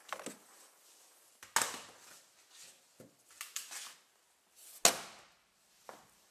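A car bonnet being lowered and shut: several knocks and clatters, then one loud slam about five seconds in as the bonnet closes.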